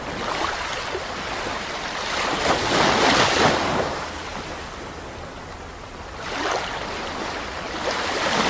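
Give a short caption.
Sea waves breaking on a sandy shore.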